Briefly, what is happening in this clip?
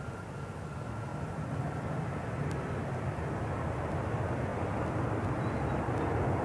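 Airbus A320-232 jet engines (IAE V2500) during the landing roll.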